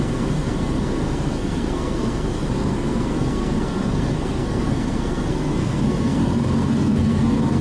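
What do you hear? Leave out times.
On-board running sound of a Nissan Diesel KC-UA460HSN city bus.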